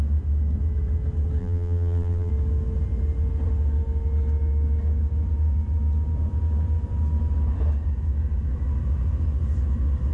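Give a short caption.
Tokaido Shinkansen train running at speed, heard from inside the passenger cabin: a steady low rumble, with a faint whine that rises slowly in pitch.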